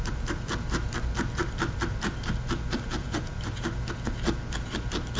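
Felting needle tool stabbing rapidly and repeatedly into wool, a steady run of sharp ticks at about seven stabs a second, over a low steady hum.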